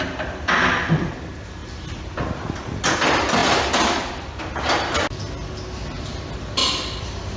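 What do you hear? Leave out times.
Metal tools clanking and knocking against the car's underside while the suspension is adjusted during a wheel alignment.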